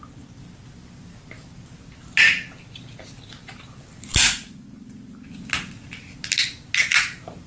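Crab leg shells cracked and snapped apart by hand: about seven sharp cracks, the loudest about halfway through, followed by a run of smaller snaps near the end.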